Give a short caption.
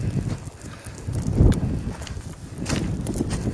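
Footsteps through moorland heather and tussock grass.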